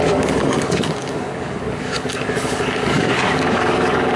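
A steady engine hum with a few faint clicks.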